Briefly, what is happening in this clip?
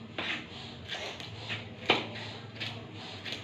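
Kitchen knife chopping vegetables on a cutting board: sharp, irregular taps of the blade on the board, about seven of them.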